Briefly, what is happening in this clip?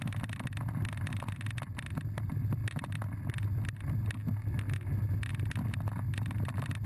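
Wind rushing over a rider-mounted camera's microphone during a fast ride on a rough dirt trail, a steady low rumble broken by frequent rattles and knocks from the bumpy ground.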